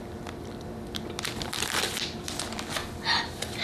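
Plastic comic book bags crinkling and rustling as bagged comics are handled, in short irregular crackles starting about a second in.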